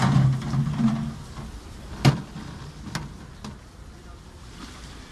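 A man's voice for about a second and a half near the start, then a sharp knock of plastic containers being handled about two and a half seconds in, with a lighter knock about a second later.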